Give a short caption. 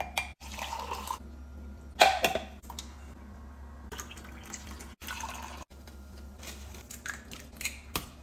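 Household handling sounds: a string of clinks, taps and knocks of kitchenware and dishes, with a steady low hum underneath for most of the time.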